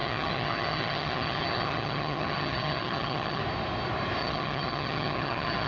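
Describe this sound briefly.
Boeing 747 freighter's four jet engines running at taxi power as it rolls off the runway toward the listener.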